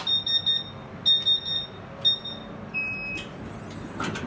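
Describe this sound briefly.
Kamach CO2 laser cutter running a cutting job: a steady hum of the machine and its air supply, a click.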